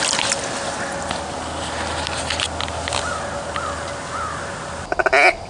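A duck call blown by a hunter near the end: a few short notes, then one loud, longer quack. Before it, only faint clicks and knocks over a low steady hum.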